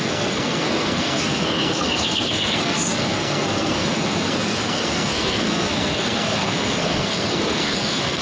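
Steady outdoor background rush with a short bird call about one and a half to two and a half seconds in: a quick run of five or six high notes.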